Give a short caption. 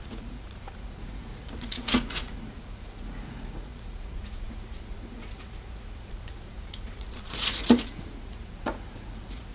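A blade chopping the uneven edges off a soft block of epoxy putty on baking paper: faint scattered clicks and taps.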